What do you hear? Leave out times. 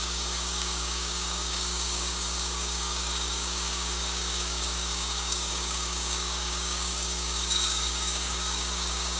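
Vibratory bowl feeder running a load of large-diameter tubes: a steady low electromagnetic hum with a constant hiss-like rattle of parts vibrating along the stainless-steel bowl track.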